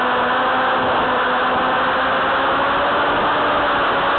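Electric motor and propeller of a Firebird Stratos RC foam plane running steadily, heard from a camera mounted on the plane with wind rushing over the microphone. The hum rises slightly in pitch about three seconds in.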